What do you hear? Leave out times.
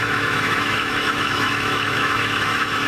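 CNC milling machine's end mill cutting a metal block under flood coolant: a steady spindle whine with a cutting hiss that holds unchanged.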